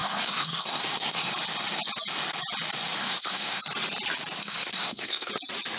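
Smoked southern cod fillets sizzling on a hot barbecue hotplate: a steady hiss with a few faint crackles.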